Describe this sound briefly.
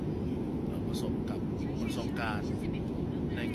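A steady, loud low rumble runs throughout, with a man's voice talking over it in short stretches.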